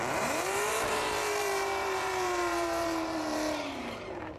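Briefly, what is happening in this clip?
Twin-turbocharged Ford F-150 Coyote V8 revving hard through a burnout with its rear tyres spinning.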